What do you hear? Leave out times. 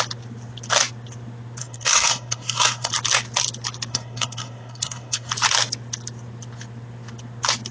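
Plastic 3x3 Rubik's cube being turned by hand, its layers clicking and clacking in quick runs of turns with short pauses between.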